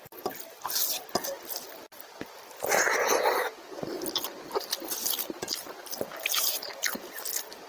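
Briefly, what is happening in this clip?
Close-miked eating by hand: wet chewing and lip-smacking clicks as a man eats rice mixed with fish curry.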